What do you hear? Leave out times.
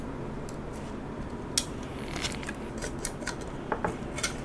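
Copper busbar strip and a metal-backed circuit board being handled and positioned, giving scattered light clicks and taps.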